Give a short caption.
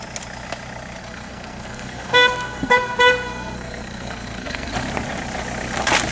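Off-road 4x4 engines running at low speed on a rough forest track.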